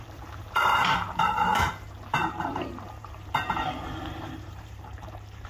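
Aluminium cooking pan clattering and scraping against the metal grate of a gas stove as it is moved, with a loud burst of clanks about half a second in and a few lighter knocks after, over a steady low hum.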